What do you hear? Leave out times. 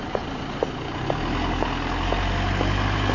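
A motor vehicle running, with steady road and engine noise.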